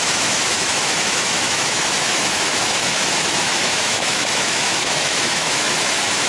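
Steady, even hiss with a few faint clicks between four and five seconds in.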